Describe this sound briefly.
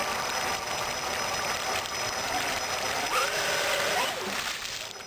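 A 1/6-scale electric RC monster truck driving through pond water: its big tires churn and splash with a steady rush, over a high electric whine.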